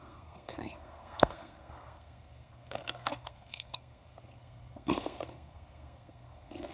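A raw pepper being bitten with a few crisp crunches about three seconds in, then chewed. There is a single sharp click a little earlier.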